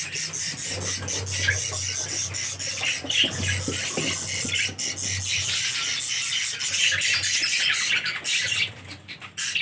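A colony of budgerigars chattering and chirping, busy and continuous, briefly quieter near the end.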